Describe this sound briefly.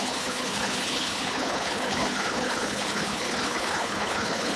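Two GE diesel-electric freight locomotives, an ES44AH and an AC44CW, passing close by with their engines running.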